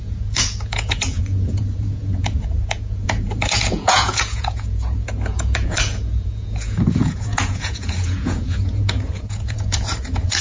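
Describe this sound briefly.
Scattered small clicks and taps of metal parts being handled as a disc is fitted and tightened onto a 12 V cordless mini angle grinder.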